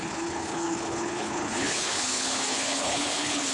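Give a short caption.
Drag race car engines held at steady revs on the starting line.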